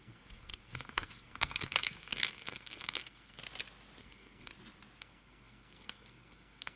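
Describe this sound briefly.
A foil-lined paper coffee bag crinkling and rustling as it is handled, in irregular bursts with short pauses.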